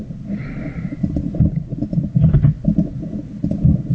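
Computer keyboard keys and mouse buttons clicking in irregular, scattered presses.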